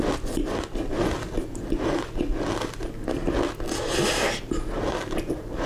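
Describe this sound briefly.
Close-miked crunching and chewing of crushed ice coated in matcha powder: a dense, steady run of crisp crunches as the ice is bitten and ground between the teeth.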